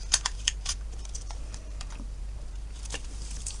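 Light clicks and taps of small cosmetic containers being handled and set down, a quick cluster in the first second and a couple more near the end, over a steady low hum.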